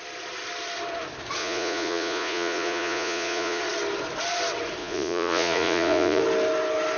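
Nickel Plate Road 765, a 2-8-4 Berkshire steam locomotive, sounds a long whistle blast of several notes at once as it approaches and passes, over the steady hiss of steam and running gear. The whistle steps up slightly in pitch about two-thirds of the way through and is loudest near the end.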